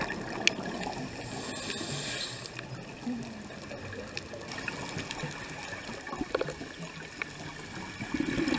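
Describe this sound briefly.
Scuba breathing heard underwater through a GoPro housing.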